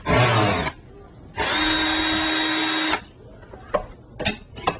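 Power drill backing out door hinge screws: a short run near the start, then a steady run with a whine lasting about a second and a half, followed by a few light clicks.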